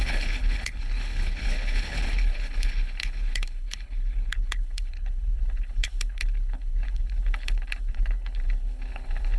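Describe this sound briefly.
A 2015 Subaru WRX driving on a wet road, a steady low rumble, heard from a camera on the car's rear. Irregular sharp clicks of raindrops strike the camera throughout.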